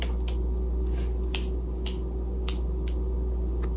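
Light clicks and taps of long fingernails and tarot cards as the cards are handled and laid down on a cloth-covered table, about eight at uneven spacing, over a steady low hum.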